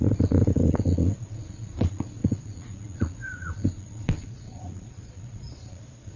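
Outdoor field ambience with a steady high insect drone and faint regular chirping. About half a second in comes a brief low rumbling thud, followed by a handful of sharp knocks, the loudest two around two and a half and nearly four and a half seconds in, with one short bird chirp among them.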